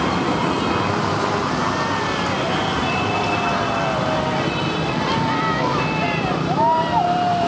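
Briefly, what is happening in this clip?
A large group of small motorcycles and cars running together at low speed, a dense steady engine and road noise, with many voices shouting over it.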